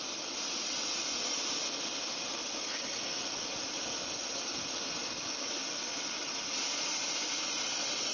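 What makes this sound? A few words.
kiln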